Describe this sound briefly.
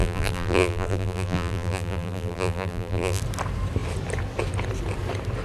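Close-miked eating of herring: biting and chewing, with crunchy, clicking mouth sounds in an uneven run over a steady low hum.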